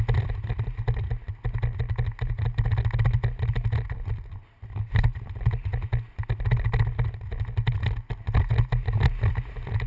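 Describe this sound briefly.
Wind buffeting the microphone of a helmet-mounted camera on a downhill mountain bike running fast down a dirt trail, a constant deep rumble, with rattling and knocks from the bike over rough ground. The rumble drops out briefly a few times.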